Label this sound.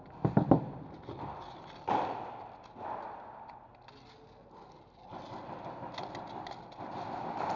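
airsoft gear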